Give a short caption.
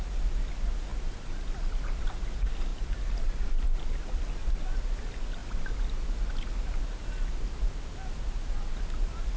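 River water lapping and sloshing against a camera held at the surface during a swim.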